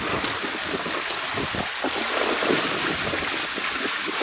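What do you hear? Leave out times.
Wind buffeting the microphone in uneven low gusts over the rushing, swirling water of a whirlpool.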